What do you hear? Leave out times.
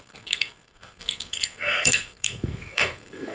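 Plastic K'nex pieces clicking and snapping as they are handled and fitted together: scattered sharp clicks at an irregular pace.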